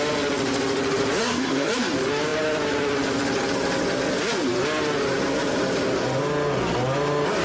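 Renault Espace F1's 3.5-litre V10 Formula 1 engine revved hard and repeatedly, its pitch climbing and dropping several times, loud enough that a bystander plugs his ears.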